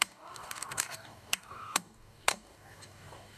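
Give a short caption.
Cleaver chopping through a large fish on a wooden cutting board.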